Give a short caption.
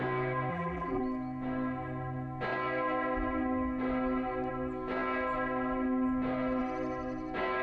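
Münsterschwarzach Abbey's bell 2, the 2,100 kg "Hl. Benedikt" bell tuned to c1 and cast in 1950 by Karl Hamm, tolling alone.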